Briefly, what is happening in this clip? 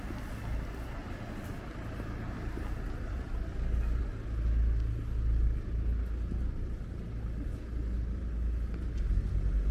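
Passing car traffic.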